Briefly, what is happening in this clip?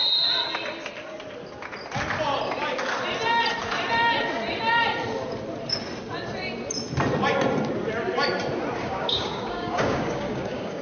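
Basketball game in a gym: a ball bouncing on the hardwood floor among many short impacts, with unintelligible voices of players and spectators, all echoing in the large hall.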